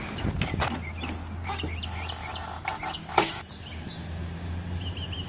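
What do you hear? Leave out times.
A few sharp knocks and clatters of work on the mobile home's base.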